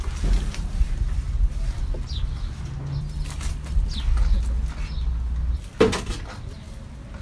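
Small birds chirp a few times while a split plastic plant pot is handled with rustling and scraping. One sharp knock comes about six seconds in.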